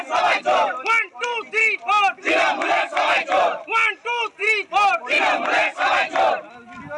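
A crowd of protesters chanting slogans: loud, rhythmic shouted syllables that die down shortly before the end.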